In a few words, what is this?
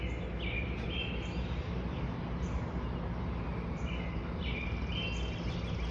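bird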